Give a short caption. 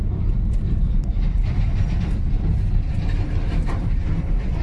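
Steady low rumble of a vehicle driving over a rough dirt road, heard from inside the cabin, while a container semi-trailer truck drives close alongside.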